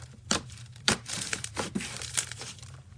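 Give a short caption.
Thick, air-filled slime squeezed and stretched by hands: a dense run of crackling pops and sharp snaps as trapped air pockets burst, over a steady low hum.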